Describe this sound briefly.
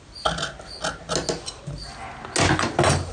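Tailor's scissors cutting through cotton shirt fabric, with irregular snips and clicks of the blades and the cloth rustling as it is moved.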